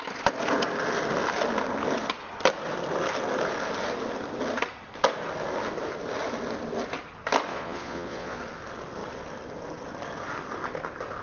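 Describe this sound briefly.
Skateboard wheels rolling on rough asphalt, broken several times by sharp clacks of the board hitting the ground.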